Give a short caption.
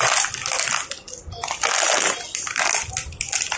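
Clear plastic packaging crinkling as hands open and rummage in a bag of stationery. It comes in three spells.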